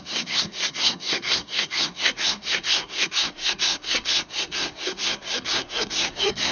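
Silky Sugoi curved pull saw with extra-large teeth cutting through a dry deadwood log, with fast, even rasping strokes, about four to five a second. The sawing stops abruptly a little after seven seconds.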